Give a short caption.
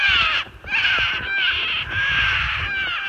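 A flock of white cockatoos calling harshly in a dense, overlapping chorus.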